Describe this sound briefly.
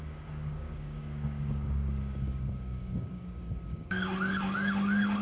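Line 15 monorail train (Bombardier Innovia Monorail 300) rolling slowly past: a low rubber-tyre rumble with a faint steady whine.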